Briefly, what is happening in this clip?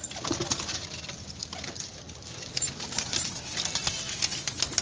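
Domestic pigeons cooing, with scattered clicks and rustling and a few short high chirps.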